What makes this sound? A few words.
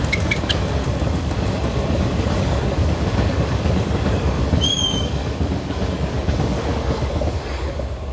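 train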